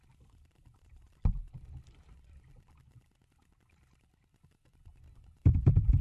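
Kayak paddling, heard through the hull of a plastic kayak: a sharp low knock about a second in, then a louder low rumble lasting about a second near the end, from the paddle working and water moving against the hull.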